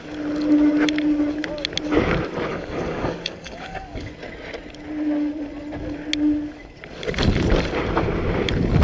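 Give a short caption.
Mountain bike descending a dirt singletrack, heard from a camera on the bike. Wind rushes over the microphone while the tyres and frame rattle and knock over the rough trail, with loud gusts at the fastest stretches.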